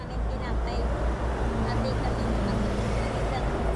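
Steady street traffic noise, dominated by a low rumble, with faint, quiet speech murmured in the middle.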